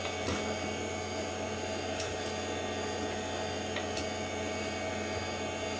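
Steady electrical hum and fan noise from a running Power Macintosh 7500 and its CRT monitor, with a few light clicks of the mouse as installer menus are picked.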